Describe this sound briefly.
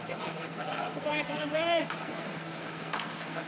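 Scattered voices calling out around a canoe polo game.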